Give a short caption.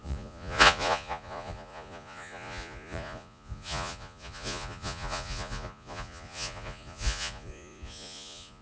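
Handling noise as cards are packed away into a box.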